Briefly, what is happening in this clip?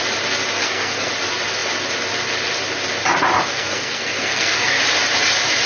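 Minced beef chilli with peppers and tomato sizzling steadily in a frying pan.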